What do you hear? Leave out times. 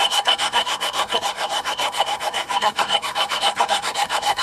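Hand saw cutting through a log in quick, even strokes, the blade ringing.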